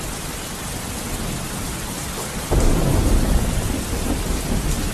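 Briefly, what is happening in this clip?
Steady rain with rolling thunder.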